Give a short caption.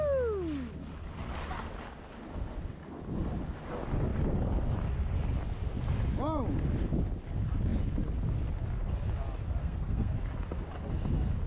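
Skis sliding and scraping over packed, tracked snow, with wind buffeting the microphone, as a skier unloads from a Doppelmayr detachable chairlift and skis away from the top terminal.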